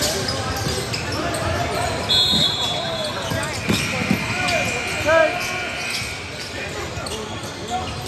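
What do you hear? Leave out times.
Basketball game sounds in a gym: the ball bouncing, sneakers squeaking on the hardwood court and players' and spectators' voices.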